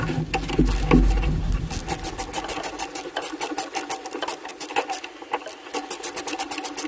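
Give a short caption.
Ratchet wrench clicking in quick runs as it works a bolt holding the EGR valve of a 2.0 CDTI diesel, with knocks and rubbing of the tool and gloved hand against engine parts.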